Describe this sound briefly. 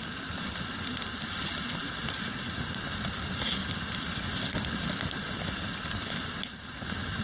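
Wood campfire crackling: a faint steady hiss with scattered sharp pops and snaps at irregular intervals.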